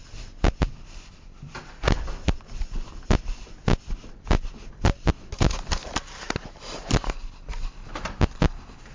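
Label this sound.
crackle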